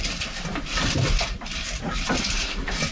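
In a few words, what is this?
diesel engine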